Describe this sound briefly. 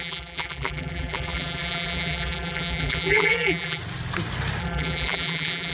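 Footsteps crunching and crackling on dry leaf litter and twigs, irregular clicks scattered through, over a low steady hum.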